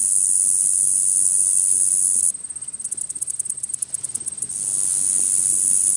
tallgrass prairie preserve, KS, USA - insect chorus 1 tallgrass prairie preserve
Strong City, KS, USA, 22 September 2018, ~15:00